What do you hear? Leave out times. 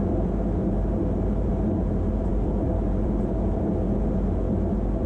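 Cab sound of an SNCB AM08 Siemens Desiro ML electric multiple unit running along the track: a steady low rumble with a steady hum over it.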